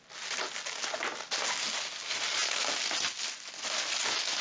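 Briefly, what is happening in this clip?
Plastic bubble wrap crinkling and rustling as it is slit open with a utility knife and pulled apart by hand, with many small sharp crackles.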